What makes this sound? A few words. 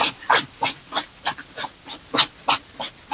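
exercise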